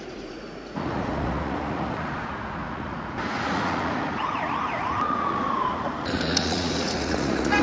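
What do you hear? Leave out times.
Night city street ambience made of short clips cut together abruptly, mostly steady traffic rumble and noise.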